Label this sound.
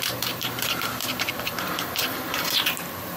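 plastic spoon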